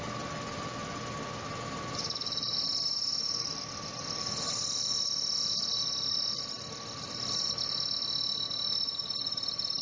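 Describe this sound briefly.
Metal lathe running steadily.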